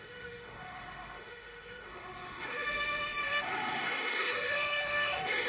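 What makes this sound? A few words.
fire engine siren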